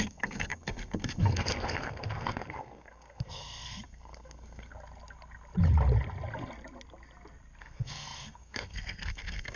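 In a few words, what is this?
diver bubbles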